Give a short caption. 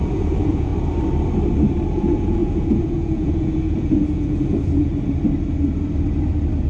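Electric tram slowing to a stop.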